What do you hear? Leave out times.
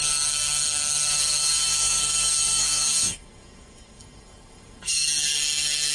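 Mickey Sharpz Hybrid frame coil tattoo machine, set up as a long-throw liner with 8-layer coils, buzzing steadily at 4 volts.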